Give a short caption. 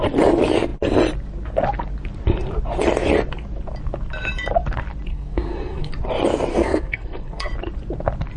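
Close-miked eating: repeated chewing and mouth sounds from mouthfuls of braised eggs, with a spoon and chopsticks clinking now and then against the bowl.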